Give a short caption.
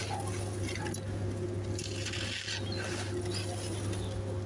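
Dry, gritty sand-cement crumbled between the fingers, its grains crunching and pouring out in repeated hissing rushes.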